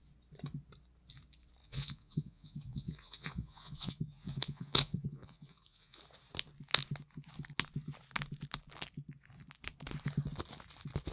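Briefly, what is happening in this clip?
Plastic shrink-wrap crinkling and tearing as it is worked off a large hardcover book, with many sharp crackles and the knocks and rubs of hands handling the book.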